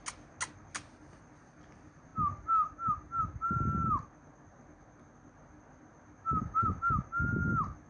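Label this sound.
whistling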